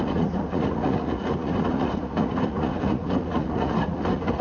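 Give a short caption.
Drum of a Midea HealthGuard Smart 13 kg front-load washing machine turning in the pre-wash, with wet, soapy cotton laundry tumbling and splashing inside.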